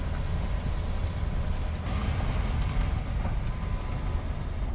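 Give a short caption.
Steady low engine and road rumble inside the cab of a Class C motorhome driving slowly over gravel.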